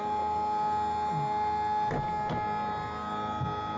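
Inside the cabin of a light aircraft, a steady electric whine comes on abruptly as the plane's engine start begins. Two sharp clicks sound about two seconds in.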